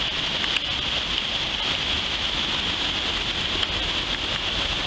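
Stream swollen by a thunderstorm, rushing in flood: a loud, steady wash of churning whitewater.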